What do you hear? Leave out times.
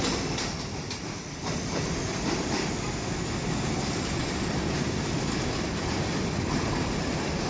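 New York City subway trains on an elevated steel structure. First an R62A train runs along the far track with a high whine and wheels clacking over rail joints.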